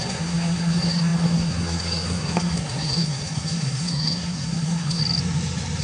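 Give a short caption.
Kubota DC70 combine harvester's diesel engine running steadily while cutting rice.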